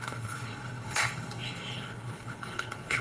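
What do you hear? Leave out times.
Plastic back cover of a LYF Flame 8 smartphone being prised off by hand: a string of sharp clicks as its clips snap loose.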